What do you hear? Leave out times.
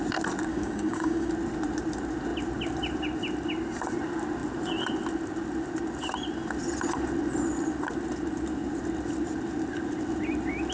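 Great tit moving about inside a wooden nest box: sharp taps and scratches of claws on the wood and wing flutters, with a few short high calls.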